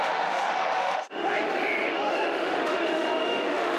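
Steady stadium crowd noise from a football game, a dense haze of many voices. It drops out briefly about a second in, where one highlight clip cuts to the next.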